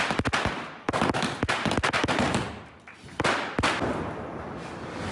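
Small firecrackers bursting on the ground in quick, irregular runs of sharp cracks, then two single cracks about three and a half seconds in.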